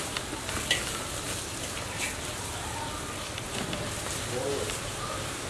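Hands working wet, chili-coated cabbage kimchi over a glass jar: soft wet crackles and a few small clicks, scattered through a quiet background.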